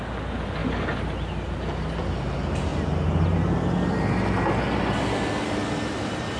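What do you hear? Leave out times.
CSX GP39-2 diesel-electric locomotive, with its turbocharged EMD engine running, passing with a single car.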